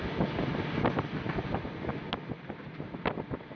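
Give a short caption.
Passenger train running along the line, heard from inside the carriage: a steady rumble of the wheels on the rails with a rush of wind over the microphone, full of rapid knocks and clicks, with a few sharper clicks standing out.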